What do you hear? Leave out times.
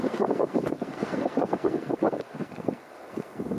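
Strong wind buffeting the camera microphone in irregular gusts, with dull rumbling thumps coming and going throughout.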